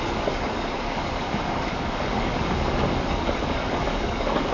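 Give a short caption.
Vehicle driving a forest road: a steady low road rumble with scattered knocks and clicks from bumps and stones under the tyres.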